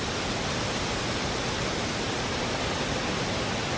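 Strong wind rushing steadily through the leafy canopy of the surrounding trees, an even hiss of noise with no breaks.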